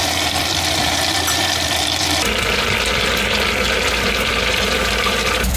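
Spicy soft-tofu stew with thin-sliced pork belly simmering in a pan, a steady sizzling hiss. Near the end, frozen garlic cloves scraped on a metal grater in quick, regular strokes.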